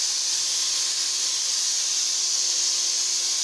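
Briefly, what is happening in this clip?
Graco HVLP paint sprayer running: a steady turbine whine under the hiss of air and paint mist from the spray gun.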